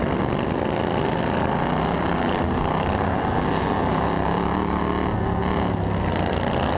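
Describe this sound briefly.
Racing ride-on lawn mower's engine heard from on board under racing throttle.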